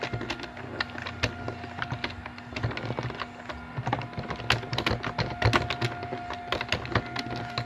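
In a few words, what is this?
siren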